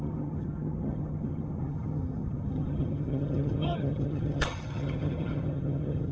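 A steady low rumble, then a short shouted call about three and a half seconds in, followed by a single sharp blast of a light mortar firing, its report ringing out for about a second.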